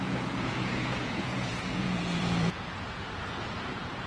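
A steady low hum made of a few held low tones, which shift once partway through. It cuts off suddenly a little under three seconds in, leaving a quieter, even outdoor background.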